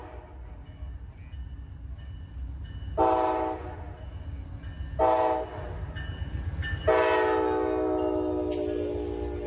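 Amtrak GE P42DC diesel locomotive's air horn sounding the grade-crossing signal: long, long, short, then a final long blast of about three seconds that drops slightly in pitch as the locomotive passes close by. A steady low rumble of the train's engine and wheels runs beneath.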